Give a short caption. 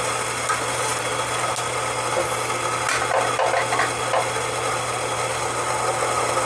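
Pot of water heating on the stove with a tomato blanching in it: a steady low hum and rumble that grows slowly louder.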